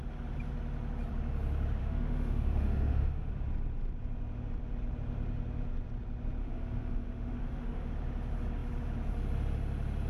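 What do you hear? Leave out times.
Kubota KX040 mini excavator running steadily, heard from the operator's seat as it tracks along and works its boom and bucket.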